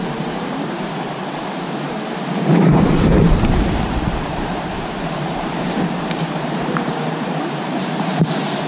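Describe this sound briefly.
Steady rush of creek water.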